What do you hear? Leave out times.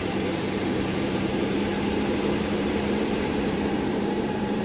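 Cummins ISC 8.3-litre diesel engine of a 2001 Nova Bus RTS pulling the bus up to speed.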